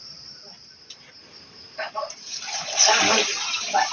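Water poured from a metal mug into a steel bowl, starting with a few clinks about two seconds in and becoming a loud, steady splashing. Crickets chirr steadily under it.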